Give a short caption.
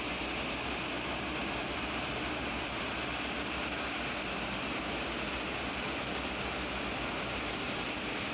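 Airbus A380's four turbofan engines running at taxi power as the airliner rolls slowly past: a loud, even jet rush with a faint high whine over it.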